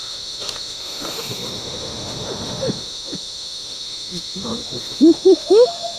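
Steady high-pitched night chorus of crickets and other insects. About four and a half seconds in, it is cut across by a run of short, loud, rising calls and a held tone.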